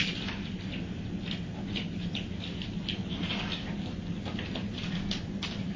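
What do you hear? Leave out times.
Paper and packaging rustling and crinkling under gloved hands as forms and a DNA swab kit are handled on a table.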